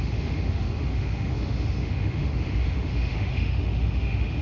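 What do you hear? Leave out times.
Tokaido Shinkansen train running at speed, heard inside the passenger cabin: a steady deep rumble from the wheels on the rails, with a faint high whine that comes and goes.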